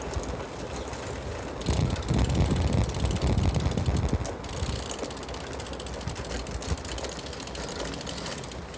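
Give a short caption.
Bicycle freewheel hub ticking steadily as the rider coasts.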